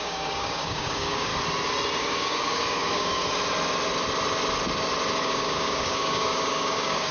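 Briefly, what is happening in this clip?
Subaru Impreza 2.0i-S's EJ20 2.0-litre flat-four engine, heard from in front of the open engine bay, free-revved.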